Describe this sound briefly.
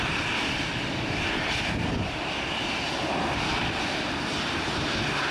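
Twin-engine jet airliner's engines running steadily during pushback: a continuous whine and rush with no change in level.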